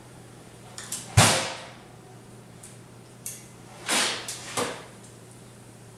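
A beagle up on its hind legs at a kitchen counter, its paws and the things it nudges knocking on the countertop: one sharp knock about a second in, then a click, a short scraping clatter and another knock a little past the middle.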